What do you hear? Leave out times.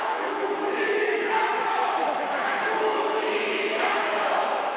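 Cheerleading squad shouting a cheer in unison, many voices chanting together with crowd noise behind, and occasional thuds on the mat.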